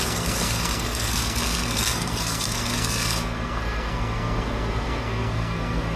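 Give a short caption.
Gas-shielded MIG welder arc crackling steadily as a bead is laid on a cracked steel exhaust pipe, over a low machine hum.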